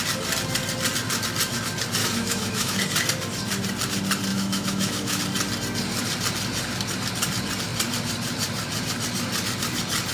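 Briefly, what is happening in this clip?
Paper entry slips sliding and rustling inside a ceramic bowl as it is swirled and shaken, a continuous rubbing, scraping rustle.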